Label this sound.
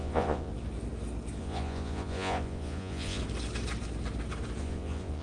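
spatula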